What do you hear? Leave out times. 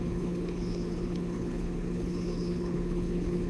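Steady low electrical hum with two constant tones.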